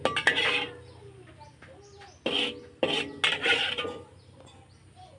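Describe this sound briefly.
Metal spatula scraping and clanking against a near-empty wok, in short bouts of quick strokes with pauses between them.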